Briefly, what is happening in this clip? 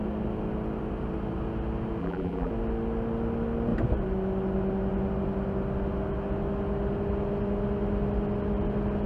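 Tuned Opel Corsa OPC's turbocharged four-cylinder heard from inside the cabin, accelerating hard.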